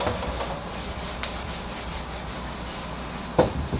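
Whiteboard eraser rubbing across a whiteboard, wiping off marker writing. Two sharp knocks come close together near the end.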